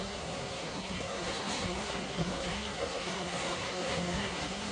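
Loaded iron ore freight train rolling past: a steady rumble of wheels on rail with a constant low hum underneath.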